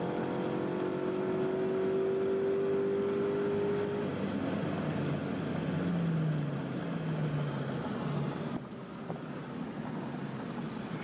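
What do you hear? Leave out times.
Ford Mustang Mach 1 engine at wide-open throttle on a launch.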